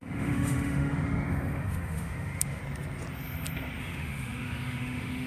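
Steady low engine rumble with a constant hum, starting suddenly just after the start.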